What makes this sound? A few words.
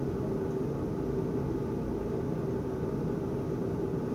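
hum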